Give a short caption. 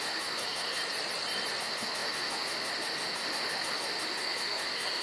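Steady, unbroken chorus of night insects, crickets, at a high pitch.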